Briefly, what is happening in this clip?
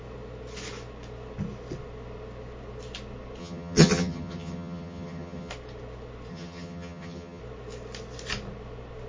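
Trading card packs and cards being handled and opened: scattered short crinkles of plastic wrapper and card rustles.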